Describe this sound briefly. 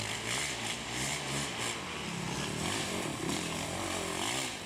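Quad (ATV) engines revving, the pitch rising and falling again and again as they accelerate and ease off on a muddy offroad track.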